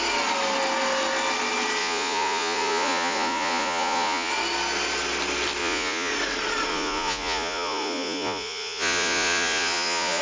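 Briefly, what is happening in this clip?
Table saw ripping softwood 3x2 timber lengthwise to square off its rounded edges: the blade runs steadily under load, its pitch wavering as the wood is fed through.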